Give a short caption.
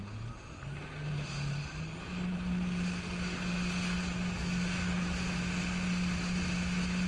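Jet ski engine running at speed with water rushing past.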